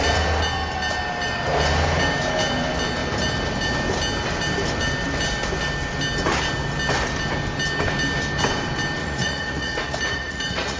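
Freight train with diesel locomotives getting under way: a steady low rumble with a thin high tone held over it. There are a few sharp clanks about six to seven seconds in.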